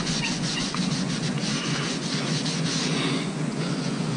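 Gloved hand and rag rubbing wood stain into a freshly sanded wooden mantel: a fast run of faint rubbing strokes, easing after about three seconds, over a low steady hum.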